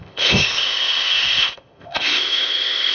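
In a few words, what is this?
cordless drill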